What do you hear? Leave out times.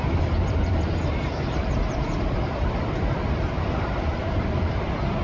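Steady outdoor background noise with a low rumble and no single sound standing out.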